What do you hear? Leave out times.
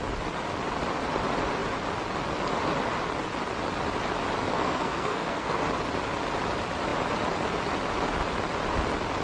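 Heavy rain falling steadily on a flooded road, a dense even hiss of drops on standing water.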